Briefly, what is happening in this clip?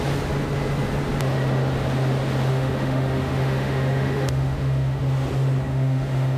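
Twin Suzuki outboard motors running at speed, with the hull slapping through choppy swell and spray hissing past.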